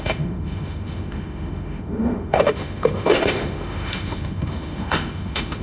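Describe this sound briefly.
Scattered light clicks and knocks of hands handling a mother-of-pearl mosaic tissue box and shell tile, turning the box over and setting it down.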